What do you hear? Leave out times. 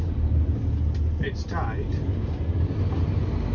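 Vehicle engine and road rumble heard from inside the cab while driving slowly along a narrow, winding lane.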